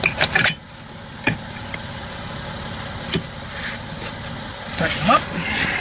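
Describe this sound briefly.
Scattered metal clicks and knocks as the steel side supports of a Fisher home snowplow are fitted into their brackets, over a steady low hum of the Jeep Wrangler's engine idling.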